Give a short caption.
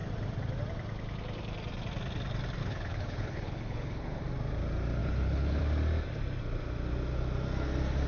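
Steady engine and road noise of a motorcycle ride.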